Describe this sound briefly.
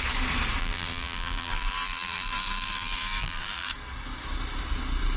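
Dirt bike engine running under way, its pitch rising and falling as the throttle opens and closes through the gears, with heavy wind rumble on the microphone.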